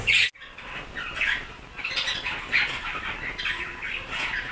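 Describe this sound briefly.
Pet budgerigars chirping and chattering in a continuous warble.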